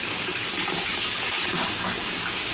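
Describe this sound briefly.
Kitchen faucet running into a basin of water in a stainless steel sink, a steady rush with small splashes as hands swish and rinse bunches of paragis grass under the stream.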